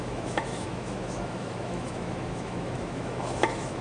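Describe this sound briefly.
Knife cutting on a cutting board, knocking a few times at irregular intervals as cherry tomatoes and spring onions are cut, under a steady low hum.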